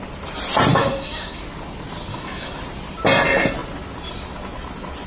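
Banana leaf rustling and crinkling twice as hands fold it around a mound of grated cassava filling: a short swell about a second in, then a sharper crinkle past the three-second mark. A few faint, short, rising high chirps sound in the background.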